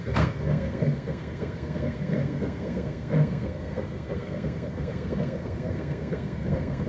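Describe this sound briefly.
A steady low rumbling noise with a faint thin hum above it, broken by a few short sharp clicks.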